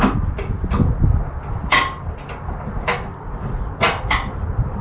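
Irregular metallic clinks and knocks from a wrench working the nuts on the steel trip spring bolts of a snow plow frame, over a steady low rumble.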